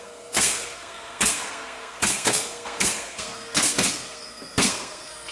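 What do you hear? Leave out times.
Rig-mounted pneumatic coil nailers firing, driving nails into the boards of a wooden cable-drum flange: about a dozen sharp shots, irregularly spaced and some in quick pairs, over a steady machine hum.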